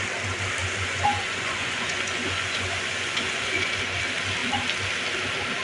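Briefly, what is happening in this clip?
Cabbage and potato sabzi sizzling steadily in a hot pan, with a few faint ticks.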